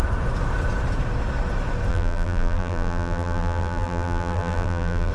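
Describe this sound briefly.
Volvo semi truck under way: a steady low rumble of engine and road noise, with a few faint steady tones over it.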